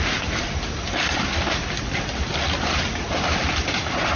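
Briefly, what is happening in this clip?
Bare feet stepping through dry leaf litter and twigs on a forest path, irregular crunching and rustling steps, over a steady high whine.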